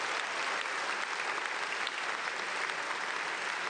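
Large audience applauding steadily, a dense wash of many hands clapping at once.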